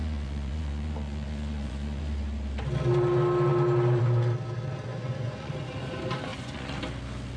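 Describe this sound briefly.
Kubota mini digger's diesel engine running steadily. It gets louder.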